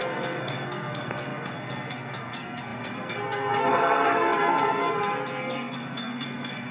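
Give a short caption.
Metra commuter train's diesel locomotive horn blowing five blasts at a grade crossing, the fourth one short, over the steady rumble of the passing train.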